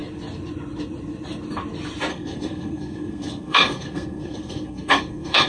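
Kitchen knife chopping a small pickle on a cutting board: a few faint taps, a sharp knock about three and a half seconds in, then quick knocks about three a second near the end.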